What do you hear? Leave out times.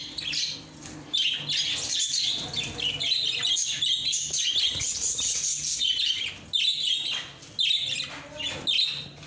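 Several caged budgerigars chattering and chirping busily without pause.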